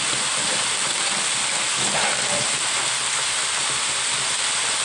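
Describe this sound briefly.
Pounded garlic, shallot and ginger paste sizzling steadily in hot oil in a wok, with a few faint clicks along the way. The paste is being fried until it turns golden and fragrant, before the curry powder goes in.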